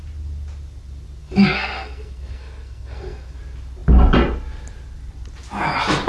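Forceful breaths of a man exercising, about one and a half seconds in and again near the end, with a loud low thud about four seconds in, the loudest sound, as the weighted bar comes down on the floor. A steady low hum runs underneath.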